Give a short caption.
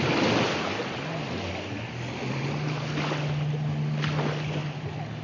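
Kawasaki Ultra 310LX jet ski running at speed, its supercharged four-cylinder engine a steady distant hum under rushing water and wind against the microphone.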